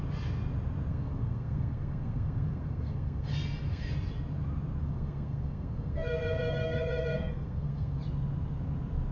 santo domingo, dominican republic, my aunts apartment, out of her window
santo domingo, dominican republic. Aunts apartment. ridiculous bird call, this is the sonic environment of many apartment complexes in santo domingo